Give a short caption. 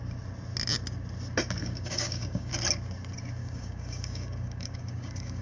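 Fingers handling the wire harness and plastic-cased circuit board of an HKS turbo timer, making scattered small scrapes and clicks over a steady low hum.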